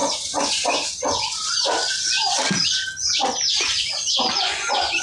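A crate of newly hatched turkey poults peeping: a continuous run of short, high, falling peeps from many chicks at once, several a second.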